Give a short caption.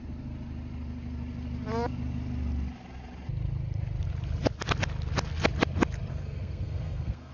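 Car engine running at low speed with a steady low hum as the tyre rolls over objects.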